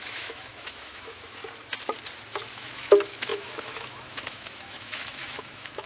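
Dry leaf litter and twigs crackling and rustling as macaques scramble over the ground and climb thin saplings, with irregular small clicks and snaps. A sharper, louder sound stands out about two and a half seconds in.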